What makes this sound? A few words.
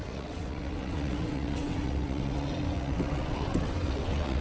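rumble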